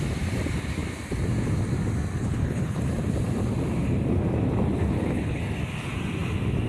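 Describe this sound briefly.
Rough surf breaking and washing over broken concrete slabs at the water's edge, under heavy wind buffeting the microphone.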